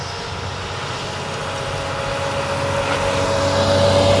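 Engine of a wheeled snow-clearing machine running steadily while it pushes snow, growing louder toward the end.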